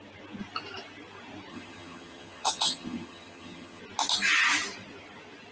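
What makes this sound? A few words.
clicks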